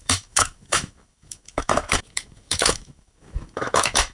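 Sharp plastic-and-metal clicks from a Silverback MDR-X airsoft bullpup rifle's magazine releases being worked and its magazine being unlatched and seated. There are about ten clicks in four quick groups.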